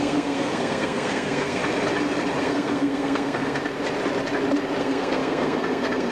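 Passenger coaches of a train rolling past close by, wheels clattering and clicking over the rails in a steady, continuous rumble with an even hum.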